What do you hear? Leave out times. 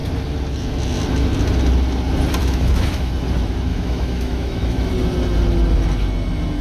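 Double-decker bus running, heard from inside on the upper deck: a steady low engine and road rumble with a drive whine that rises and falls in pitch as the bus pulls away and slows, and a few light rattles from the body.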